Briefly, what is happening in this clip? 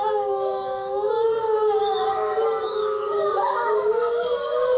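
A wolf pack howling.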